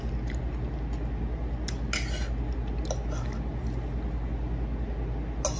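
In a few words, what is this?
fork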